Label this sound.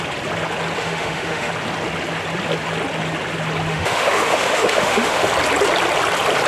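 stream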